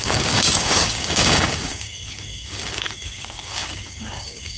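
Rustling and crackling in dry forest leaf litter, several sharp crackles in the first two seconds, then fainter rustling.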